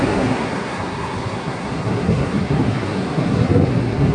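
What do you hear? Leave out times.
Sea surf breaking and washing up a sandy beach in a steady rush, with wind buffeting the microphone in irregular gusts.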